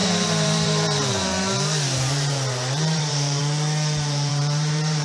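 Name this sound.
chainsaw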